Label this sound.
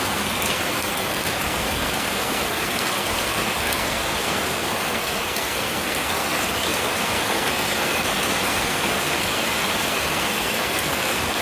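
rain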